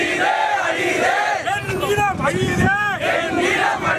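A crowd of people shouting slogans together in loud, repeated short phrases.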